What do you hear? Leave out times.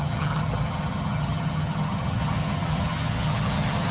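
Combine harvester at work.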